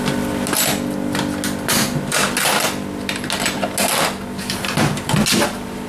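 Metal latches on an old suitcase being flipped and snapped open by hand: a series of sharp metallic clicks and snaps at irregular intervals.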